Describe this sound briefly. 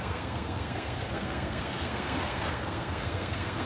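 Harbourside ambience: wind on the microphone and washing water over a steady low rumble, with no clear single event standing out.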